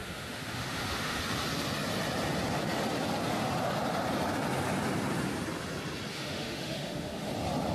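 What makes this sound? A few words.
ocean waves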